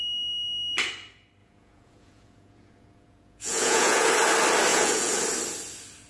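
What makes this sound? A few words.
air compressor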